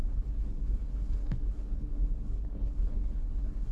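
Car driving on beach sand, heard from inside the cabin: a steady low engine and tyre rumble with a faint steady hum.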